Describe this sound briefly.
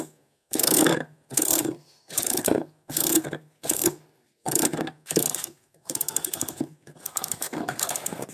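Safe combination lock dial being turned, a fast run of small mechanical clicks. First come short turns.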